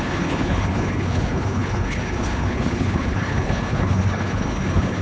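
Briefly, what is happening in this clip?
Steady hum and rumble of sewing machinery on a garment factory floor, with a thin high whine and a few light clicks.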